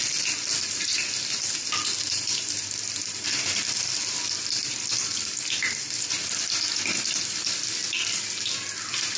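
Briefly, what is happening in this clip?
Batter-coated paneer bread pakoras deep-frying in hot oil in a kadai: a steady sizzling hiss full of crackles and pops.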